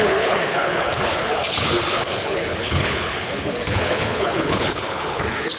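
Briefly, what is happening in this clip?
Indoor basketball game: the ball bouncing on a hardwood court, short high squeaks of sneakers, and players' voices calling out, all echoing in a large hall.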